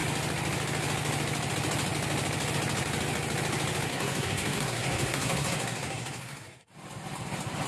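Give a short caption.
Band sawmill running steadily, a continuous machine drone as the blade saws a teak log.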